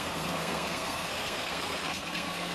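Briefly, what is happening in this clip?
Hornby K1 OO gauge model locomotive running on the track: a steady motor whir with wheels rattling and clicking on the rails, including over a set of points where the noise it makes concerns the owner.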